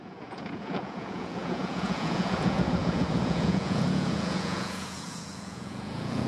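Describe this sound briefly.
Wind rushing over the camera on a moving Honda Pan-European 1100 motorcycle, with the bike's V4 engine humming underneath.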